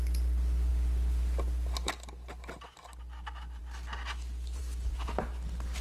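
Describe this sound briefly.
Light metallic clicks and rattles of a small screwdriver and small drive-mounting parts being handled.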